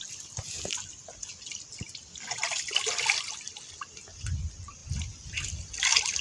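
Water dripping and trickling from cupped hands back into a concrete water trough: scattered single drips, with short splashy pours about two and a half seconds in and again later.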